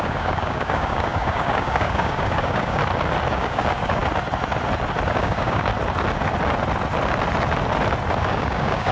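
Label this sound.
road noise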